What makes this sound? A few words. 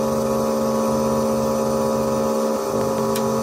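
electrical hum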